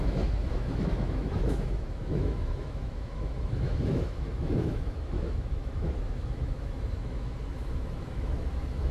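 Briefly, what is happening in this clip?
Washington Metro train running: a loud rumble with clacks and knocks from the wheels for about half the time.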